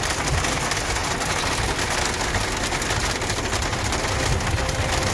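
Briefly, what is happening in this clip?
Heavy rain pelting the roof and windshield of a Jeep, heard from inside the cabin as a dense patter of drops over the low rumble of the moving vehicle.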